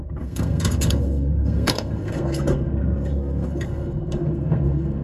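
Open flare wrenches clicking and clinking on a tube fitting at a gas boiler's gas valve, with one sharp metal click about two seconds in, over a low steady hum.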